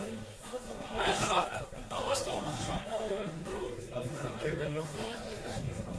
Linz, Österreich - podium bar
podium bar, linz